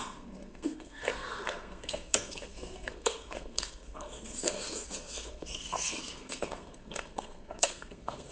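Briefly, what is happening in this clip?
Close-up eating sounds: a person chewing mouthfuls of Maggi noodles and macaroni, with many short, sharp clicks from a metal spoon and the mouth at irregular moments.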